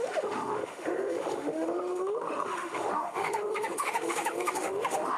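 A hyena under attack by a pack of African wild dogs, giving a string of drawn-out calls that rise in pitch at their ends, mixed with growls, while the wild dogs' short high chirps keep up over it.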